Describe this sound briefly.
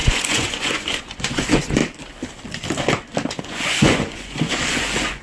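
Plastic packaging bags and cardboard boxes rustling and crinkling as they are handled, with several sharp knocks.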